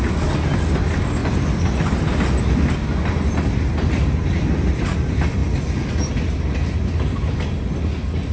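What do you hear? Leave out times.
Freight train cars rolling past close by.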